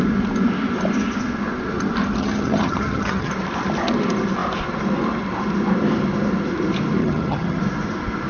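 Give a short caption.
Dogs' claws clicking and scuffing irregularly on asphalt as two dogs move about and play, over a steady faint background hum.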